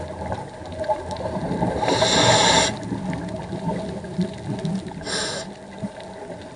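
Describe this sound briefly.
Scuba diver breathing through a regulator, heard underwater.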